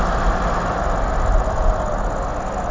Løkeneshalvøya, 1392 Vettre, Norway, a meadow
26 August 2013